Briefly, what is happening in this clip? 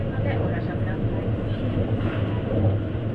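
Steady running noise inside a carriage of a JR East E257 series limited express electric train at speed: a constant low hum over the rumble of the wheels on the rails.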